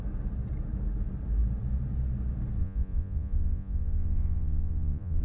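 1953 Chevrolet panel truck's inline six-cylinder engine running with a steady, deep rumble, heard inside the cab as the truck rolls away with no throttle, pulled along by an idle set a bit high. The engine grows a little louder about one and a half seconds in.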